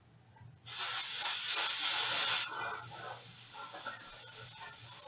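Airbrush hissing as it sprays paint: the air comes on about half a second in, strong for nearly two seconds, then softer until it cuts off near the end.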